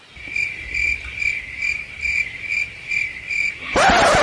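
A cricket chirping, a high note repeated evenly about twice a second, over a low steady hum. About four seconds in, a short loud burst of breathy laughter covers it.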